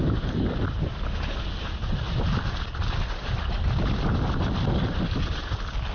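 Loud, continuous wind buffeting on the microphone, with a heavy, uneven low rumble and no break.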